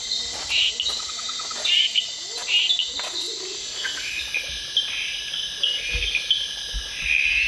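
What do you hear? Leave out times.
Tropical rainforest night chorus of insects and frogs.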